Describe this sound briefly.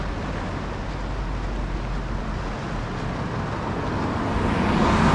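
Sea waves wash against a rocky shore, with wind on the microphone.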